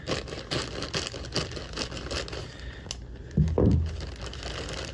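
Clear plastic bag around a model-kit sprue crinkling and rustling in a crackly run as it is cut open with scissors and pulled apart by hand. A short, louder low sound cuts in about three seconds in.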